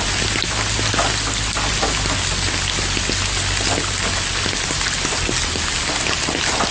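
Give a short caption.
Steady rain falling, an even hiss with scattered single drops tapping close by.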